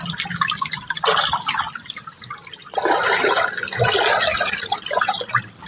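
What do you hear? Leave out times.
Shallow muddy water splashing and sloshing in short, irregular bursts as hands grope for fish in a ditch.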